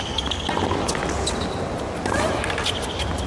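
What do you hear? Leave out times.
Tennis ball struck by rackets in a rally on a hard court.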